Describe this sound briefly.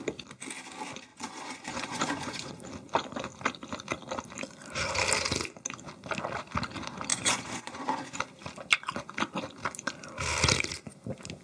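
Close-miked eating sounds of a meal of pork ribs and cold noodles: irregular chewing and wet mouth clicks.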